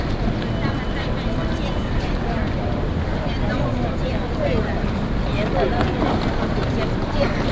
HSR Zuoying Station, Taiwan - In the station hall
In the station hall, trunk